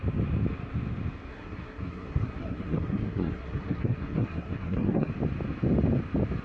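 Wind buffeting the microphone in uneven gusts, over a steady faint mechanical hum.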